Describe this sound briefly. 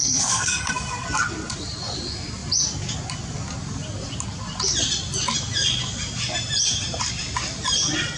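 Short, high-pitched chirping calls.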